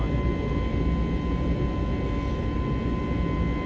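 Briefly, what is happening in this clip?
Jet airliner cabin noise in cruise flight: the steady rush of engines and airflow, with a steady whine running through it.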